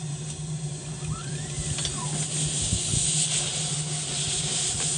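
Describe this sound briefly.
Miniature steam locomotive hissing steam.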